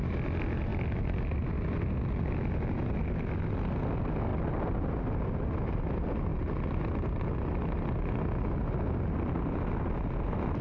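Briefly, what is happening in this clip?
Motor scooter being ridden on the road: a steady rush of engine and wind noise with no breaks or changes.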